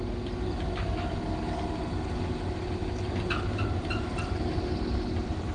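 Boat motor running steadily at low speed, a low rumble with a steady whine over it. A few short bird chirps come in about halfway through.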